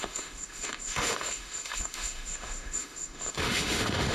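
A folding camp chair being handled and set up: small knocks and clicks, with one sharp click about a second in. A faint high chirp repeats about four times a second behind it. Near the end this gives way to louder rustling of canvas and bedding being handled.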